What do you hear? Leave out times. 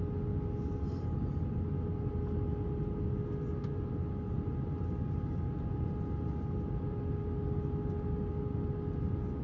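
Airbus A321 cabin noise in flight: a steady rushing drone of airflow and engines with a constant hum tone over it, unchanging throughout.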